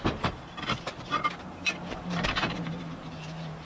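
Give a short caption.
Hand-lever Universal Bender UB100 being worked on 6 mm flat steel bar: scattered metal clicks and clunks as the handle is pulled around and the bar is shifted in the dies.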